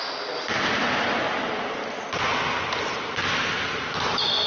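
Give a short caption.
Basketball game sounds in a gym hall: the ball bouncing on the wooden court, sneakers squeaking repeatedly on the floor, and players' voices echoing.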